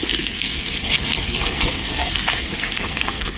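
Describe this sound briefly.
Underwater ambience: a continuous crackle of fine clicks and hiss.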